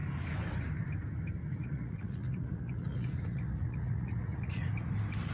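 Steady low engine and tyre rumble heard from inside a moving car's cabin.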